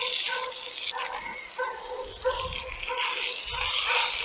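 Vine-leaf parcels sizzling on a hot charcoal grill: a steady hiss, with short squeaky tones coming and going throughout.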